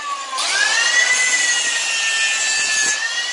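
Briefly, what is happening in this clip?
Angle grinder whining as its disc grinds the steel cutting edge of a lawn mower blade, sharpening it; the pitch wavers up and down as the disc is pressed into the steel.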